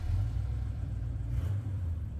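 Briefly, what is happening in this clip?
1976 Ford Bronco's V8 idling.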